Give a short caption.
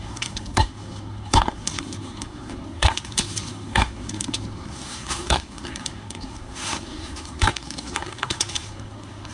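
A heavy chopper blade making about a dozen sharp, irregular chops into something.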